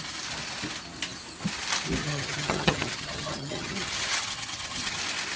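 Low, murmured voices, with one sharp click about two and a half seconds in, over a faint steady outdoor background hiss.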